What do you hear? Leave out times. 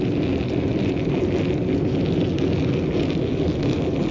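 Model railway goods wagons rolling along the track, heard from on board the train.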